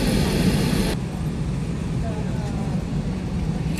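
Shop room tone: a steady low rumble, with faint voices in the background. A high hiss cuts off suddenly about a second in.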